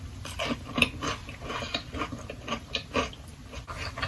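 A person chewing a mouthful of avocado toast on spinach, faint irregular soft crunches and mouth clicks.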